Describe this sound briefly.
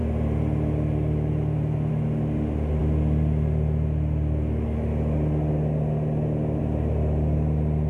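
Cabin drone of a Britten-Norman BN-2 Islander's twin piston engines and propellers in flight, a loud, steady deep hum over rushing air noise.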